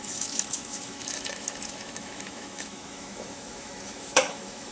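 Beer poured from a can into a pot of chili, fizzing and crackling as it foams up, busiest in the first couple of seconds and then thinning out. A single sharp knock about four seconds in.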